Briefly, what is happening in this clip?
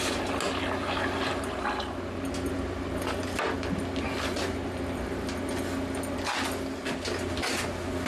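Red-hot case-hardened steel cam quenched in a bucket of liquid.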